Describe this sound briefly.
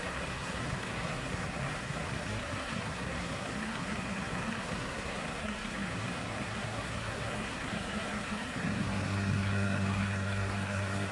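Engines of waiting cars idling.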